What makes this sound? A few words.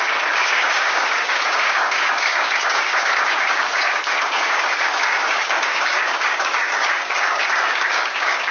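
applause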